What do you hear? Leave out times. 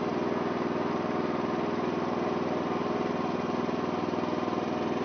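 Small gasoline engine of a towable backhoe trencher running steadily at a constant speed, powering the hydraulic pump as the boom and bucket move. A few faint clicks sound over it.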